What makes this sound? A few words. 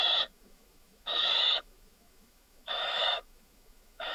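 owl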